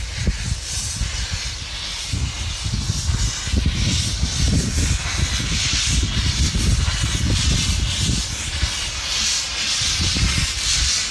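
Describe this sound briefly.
Steam locomotive pulling away with a loud hiss of steam from its open cylinder drain cocks over low exhaust beats.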